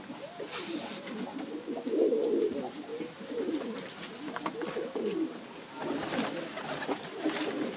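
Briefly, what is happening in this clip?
A flock of Macedonian dunek pigeons cooing, many birds' low, warbling coos overlapping without a break.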